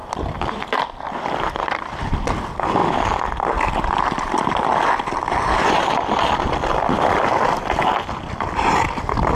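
Hockey skate blades scraping and gliding on outdoor rink ice, with a few sharp clacks of a hockey stick on the puck in the first second or so. From about two seconds in, a steady rushing rumble of wind on the helmet-mounted microphone grows as the skater picks up speed.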